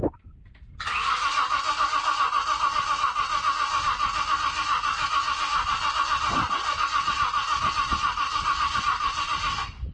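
Ford Capri 3.0S's Essex V6 being cranked over by its starter motor for about nine seconds on its first start after winter: a steady whine with a fast, even pulse that starts and stops abruptly, without the engine catching. A short thump comes just before the cranking.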